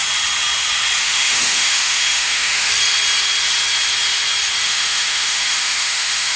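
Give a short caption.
Cordless drill spinning a rubber eraser wheel against an RV's fiberglass front mask, stripping the old 3M mask coating off the paint: a steady whirring grind that swells and eases as it is worked.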